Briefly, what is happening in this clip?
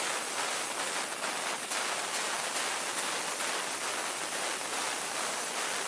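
Fiber laser tube cutting machine fly-cutting holes in a metal tube: a steady, loud hiss from the cutting head, broken by sharp clicks that come in quick runs of several at a time.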